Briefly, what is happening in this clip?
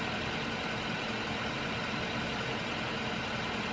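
Steady drone of idling vehicle engines, unchanging throughout.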